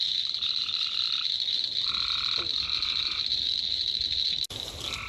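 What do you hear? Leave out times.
Frogs calling.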